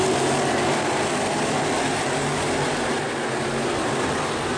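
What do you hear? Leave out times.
Race car engines running at speed around the track, a loud, steady drone whose pitch wavers as the cars circle.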